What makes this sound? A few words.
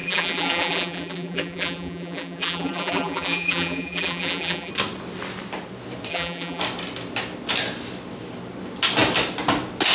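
typewriter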